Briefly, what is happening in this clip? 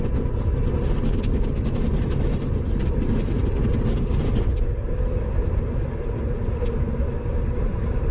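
Bicycle being ridden along a path: a steady rolling rumble from the tyres, with constant rattling and ticking from the bike and a faint steady whine.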